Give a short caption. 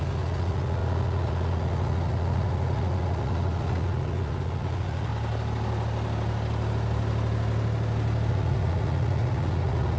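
JLG 3394RT scissor lift's engine idling steadily.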